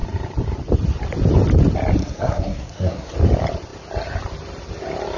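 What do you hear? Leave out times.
A koala growling in a string of low bursts, the sound of an angry animal being handled.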